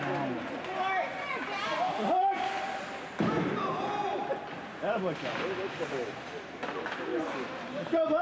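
Spectators' overlapping shouts and chatter echoing in an ice rink during a youth hockey game, with a few sudden knocks from play on the ice.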